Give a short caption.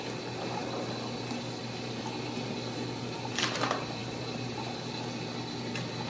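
A few sharp plastic clicks and knocks.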